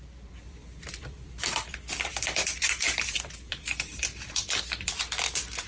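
Small plastic packaging crinkling and rustling as it is handled, a dense run of crisp crackles starting about one and a half seconds in.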